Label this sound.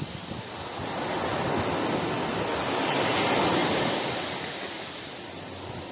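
ocean waves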